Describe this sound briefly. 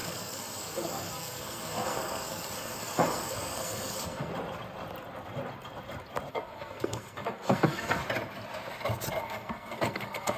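Miele Professional PW 6065 Vario washing machine in its last rinse.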